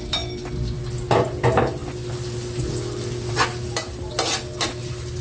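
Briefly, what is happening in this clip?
Chopped garlic sizzling in hot oil in an aluminium wok, the first stage of sautéing it to brown. A metal spatula stirs it with repeated scrapes and knocks against the wok.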